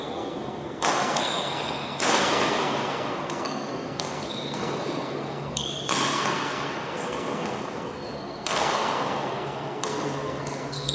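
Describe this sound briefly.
Badminton play on other courts of a large sports hall: a handful of sharp, irregularly spaced racket-on-shuttlecock hits, each ringing on in the hall's echo, with short high shoe squeaks on the court floor.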